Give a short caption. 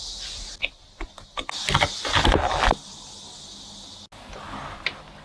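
Kitchen handling sounds.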